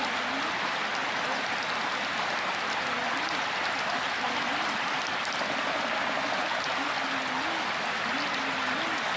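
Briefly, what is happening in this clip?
Steady, dense rain, an even hiss with a few sharper drop ticks. A faint voice speaking subliminal affirmations sits quietly beneath it.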